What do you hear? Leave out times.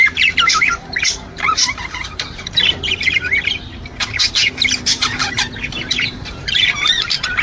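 Budgerigars chattering and warbling in a dense stream of rapid chirps and squawks, the breeding-season chatter used to bring pet budgies into breeding condition.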